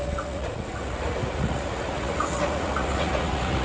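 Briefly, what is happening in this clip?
Yellow diesel track-maintenance machines running on the rails.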